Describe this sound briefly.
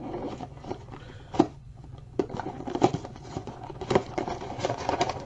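Action figure packaging being handled and opened: scattered faint rustles, scrapes and clicks of cardboard and plastic.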